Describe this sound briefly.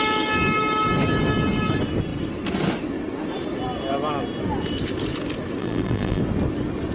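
Street background of steady traffic and crowd noise.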